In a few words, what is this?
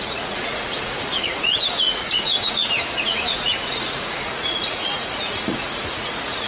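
birds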